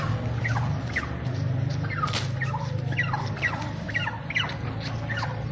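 Turkeys calling: a string of a dozen or more short, high chirps, each falling in pitch, over a low steady hum.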